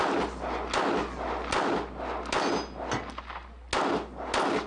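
Glock 25 pistol in .380 ACP fired six times, each shot sharp with a short echo. The first four come roughly three-quarters of a second apart, then a longer pause and two more quickly near the end.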